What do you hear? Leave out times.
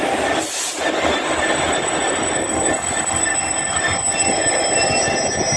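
GBRf Class 66 diesel locomotive 66764 idling, its EMD two-stroke V12 diesel running steadily with a steady high whine over the rumble.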